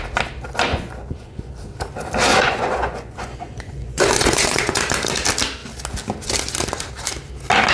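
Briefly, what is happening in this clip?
A deck of oracle cards being shuffled by hand in repeated bursts, the card edges flicking and sliding past each other with quieter pauses in between. The cards slide freely and are not sticking together.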